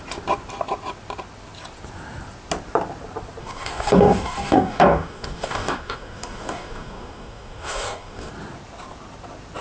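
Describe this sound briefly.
Light wooden model-kit parts being handled and fitted together: scattered clicks and taps.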